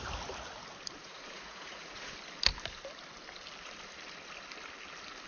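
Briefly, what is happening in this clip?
Shallow trout stream running steadily, a constant rush of water.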